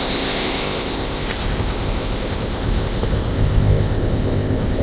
宜灣, Taitung County - sound of the waves
sound of the waves
Taitung County, Taiwan, 8 September 2014